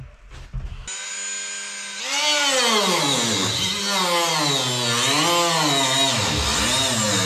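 Power tool fitted with a zip cut-off disc starting up about half a second in, then cutting fiberglass: its whine dips and recovers over and over as the disc loads and frees in the cut.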